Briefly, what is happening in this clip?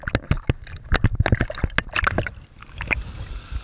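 Lake water sloshing and splashing against a camera at the waterline, with many sharp knocks and slaps of small waves on the housing.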